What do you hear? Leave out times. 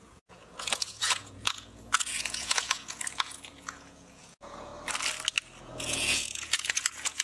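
Plastic bottles and cups cracking and crunching as a car tyre rolls over and crushes them: clusters of sharp snaps and crackles, in several short takes that cut off abruptly.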